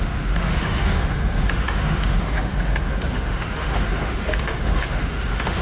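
Cabin noise of a Toyota Land Cruiser LX V8 driving along a dirt track: a steady low drone from the V8 engine and its aftermarket De Graaf exhaust, mixed with road and wind noise. Scattered light knocks and rattles come from the bumps.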